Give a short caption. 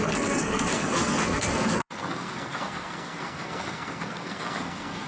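Hailstones pelting down in a heavy hailstorm, a loud, dense clatter of countless impacts.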